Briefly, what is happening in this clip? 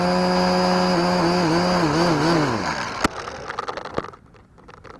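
Promark GPS quadcopter's motors and propellers picked up by its onboard camera.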